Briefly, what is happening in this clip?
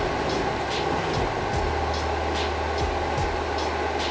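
Conventional inline duct fan running at full speed, a steady low hum under a rush of air, loud enough to read about 69 dB on a sound meter held beside it.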